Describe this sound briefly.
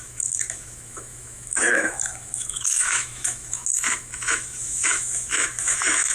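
Someone chewing Sun Chips Original multigrain chips: a run of crisp, irregular crunches in clusters.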